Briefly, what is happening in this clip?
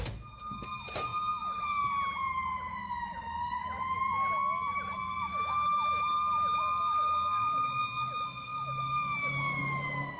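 Fire engine sirens passing: a loud, steady wailing tone that dips and rises slowly.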